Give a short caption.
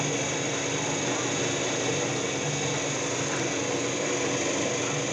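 Puffed rice (muri) making machine running steadily: a loud, constant mechanical rushing noise with a faint whine in it, while puffed rice pours from its outlet.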